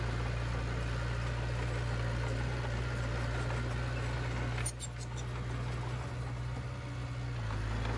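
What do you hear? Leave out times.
Komatsu D20P small crawler bulldozer's diesel engine running steadily with a deep, even note as the dozer pushes and levels dirt with its blade.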